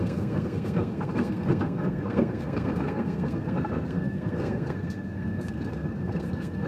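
Cabin noise of an Airbus A380 rolling out on the runway after touchdown: a steady low rumble with scattered light knocks and rattles, easing slowly as the aircraft slows. A thin steady whine joins about two and a half seconds in.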